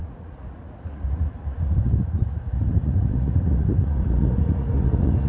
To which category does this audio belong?
Soundscapes > Urban